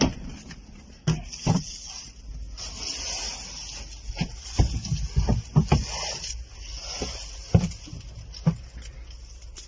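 Handling noise inside a small vehicle cab: irregular soft thumps, knocks and rubbing, with a steady hiss underneath.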